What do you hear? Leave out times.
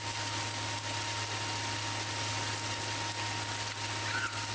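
Large log bonfire burning: a steady rushing noise with a constant low hum underneath.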